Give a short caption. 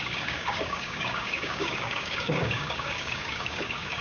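Soapy water draining out of a Samsung single-tub washing machine's drain onto the floor, a faint steady trickle and splash. The drain valve is held open by hand because the machine is dead.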